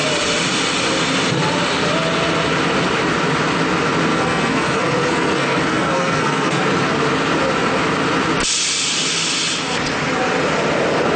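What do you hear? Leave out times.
High-frequency plastic welding press running through a weld cycle: a steady machine hum and hiss.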